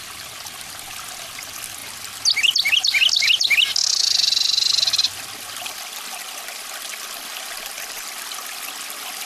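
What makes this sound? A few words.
songbird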